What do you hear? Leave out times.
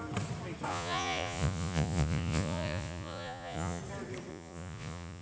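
Basketballs bouncing on a hardwood gym floor in a large hall, with repeated sharp bounces under the indistinct chatter of many players.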